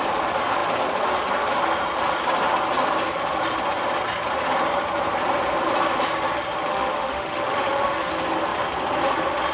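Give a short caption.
Steel roller coaster chain lift (Magnum XL-200) hauling a loaded train up the lift hill: a steady mechanical rumble and clatter from the chain and track.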